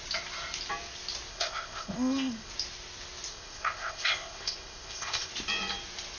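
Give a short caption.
Cauliflower fritters frying in oil in a pan, a steady crackling sizzle with scattered pops.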